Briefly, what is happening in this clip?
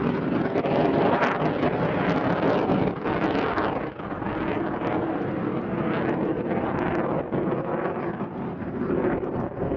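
Lockheed Martin F-35A's single Pratt & Whitney F135 jet engine at full power with the afterburner lit: a loud crackling roar.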